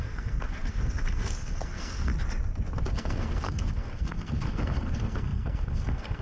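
Wind rushing over the microphone of a mountain bike's rider-worn camera at speed downhill, with the bike rattling and knocking over loose dirt, leaves and stones in frequent sharp clicks.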